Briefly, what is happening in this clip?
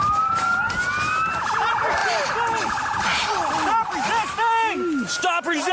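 Police car sirens wailing, several at once, their pitches sliding up and down over one another.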